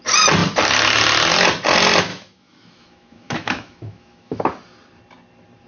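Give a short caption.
Cordless drill driving a screw into plywood.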